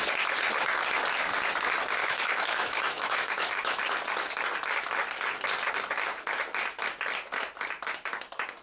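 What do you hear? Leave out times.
Small audience applauding.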